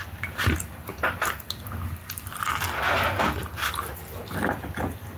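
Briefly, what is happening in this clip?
A person biting into and chewing a spicy chicken burger close to the microphone, heard as scattered short mouth clicks and smacks.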